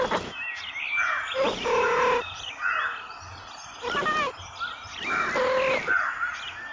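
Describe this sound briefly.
Domestic cat meows, one after another, many rising and falling in pitch, standing in for the characters' spoken dialogue.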